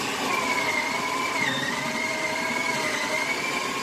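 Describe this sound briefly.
Small food processor motor running under heavy load as it chops a thick, heavy dough of oats, walnuts, apple and dates, its whine wavering in pitch as the load shifts. The bowl is overfull and the dough heavy for the machine.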